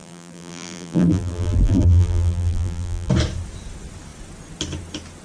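A camera's metal front assembly is handled and laid down on a desk. A low rumbling knock comes about a second in, mixed with a few sharp clicks, and a couple of lighter clicks follow near the end.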